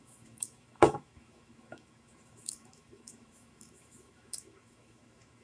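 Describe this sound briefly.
Close-up eating sounds.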